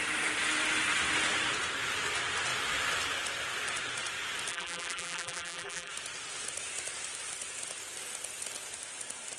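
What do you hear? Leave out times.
N-gauge model electric trains running on the layout's track: a steady whir and rattle of wheels and motors.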